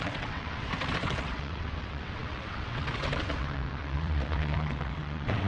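CAF Urbos light rail tram moving slowly at low speed, with a low motor hum and a steady tone. Several short bursts of rapid crackling clicks come through over it.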